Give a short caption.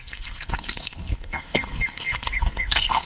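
Liquid poured from a clay jug into a tall glass, a steady trickling, splashing pour as the glass fills.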